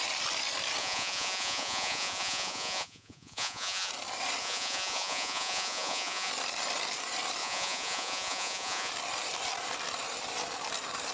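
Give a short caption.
8-inch Fin Bore hand ice auger cranked down through lake ice, its blades scraping and chipping the ice in a steady, gritty rasp.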